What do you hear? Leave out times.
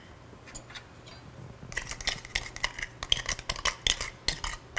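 A metal kitchen utensil tapping and scraping as ingredients are knocked off into a mixing bowl.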